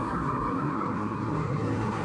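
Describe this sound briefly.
Steady road traffic noise.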